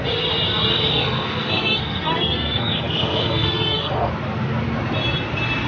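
Roadside traffic noise with background voices. A steady high-pitched tone, like a vehicle horn, sounds from just after the start until about four seconds in.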